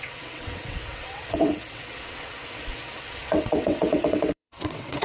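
Electric mixer grinder starting up about four and a half seconds in and running steadily at full speed, grinding boiled tomatoes into a purée. Before it, a little light clatter.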